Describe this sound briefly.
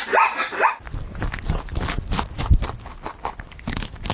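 A zebra barking in quick runs of high, yelping calls.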